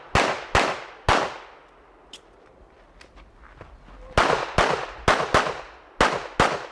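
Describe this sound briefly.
9mm pistol (S&W M&P9 Pro) firing during an IPSC stage.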